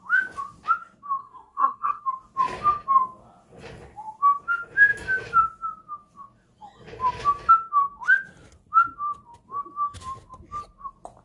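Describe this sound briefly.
A person whistling a tune by mouth: a series of short notes that slide up and down.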